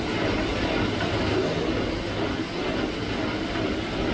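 Steady, loud mechanical rumble of kitchen machinery running without a break.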